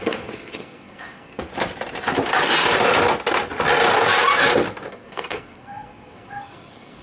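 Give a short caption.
A cardboard figure box being opened by hand and its clear plastic blister tray slid out: scattered clicks and taps of card and plastic.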